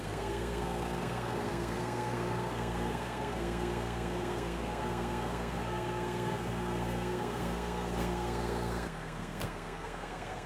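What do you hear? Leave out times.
McCormick tractor engine running steadily as it works a tilled field.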